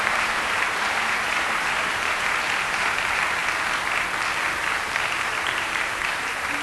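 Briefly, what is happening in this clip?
Large audience applauding steadily, easing slightly.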